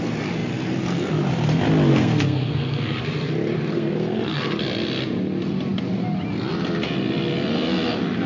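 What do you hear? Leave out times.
Dirt bike engines revving as motocross bikes race along a muddy track, the pitch rising and falling with the throttle.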